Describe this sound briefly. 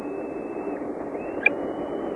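Falcon chicks' thin, high begging calls and short chirps as the adult feeds them, over a steady low noise.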